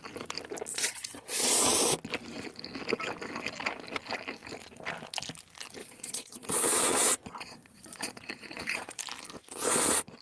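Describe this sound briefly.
Slurping of chewy jjolmyeon noodles in several loud pulls.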